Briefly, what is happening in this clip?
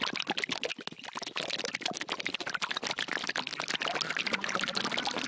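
Air bubbling out of bubbler tubing underwater, picked up by a submersible piezo contact microphone as a dense crackling stream of bubbles.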